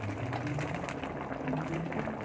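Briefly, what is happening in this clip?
Pork ribs in broth simmering in a pan, a steady bubbling crackle.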